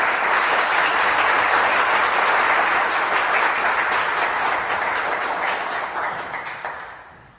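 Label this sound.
audience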